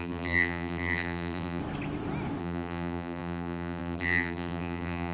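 Australian magpie giving short, harsh calls: two loud ones about half a second in, a few soft chirps, and another loud one near the end, over a steady low background rumble.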